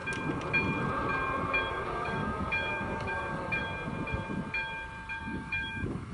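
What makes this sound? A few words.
crossing bell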